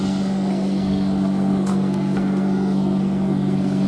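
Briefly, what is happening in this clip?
Engine idling: a steady low hum that stays at one pitch.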